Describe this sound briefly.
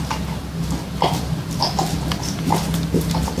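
Small plastic glue bottles being squeezed into plastic tubs: scattered faint clicks and short squelchy squeaks, over a low steady hum.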